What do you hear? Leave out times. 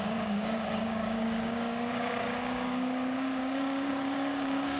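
Chevrolet Silverado's Duramax diesel V8 at full throttle, pulling a weight-transfer sled.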